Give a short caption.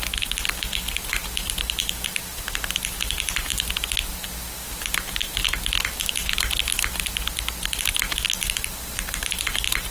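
Fast, continuous typing on a TKC Portico mechanical keyboard fitted with silicone case dampening, lubed and filmed EverGlide Water King linear switches and ePBT PBT keycaps. The keystrokes run in a dense stream, broken by three short pauses.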